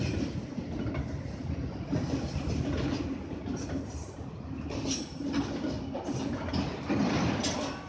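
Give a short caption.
Freight train of autorack cars rolling past close by: a steady rumble of steel wheels on rail, broken by repeated sharp clicks.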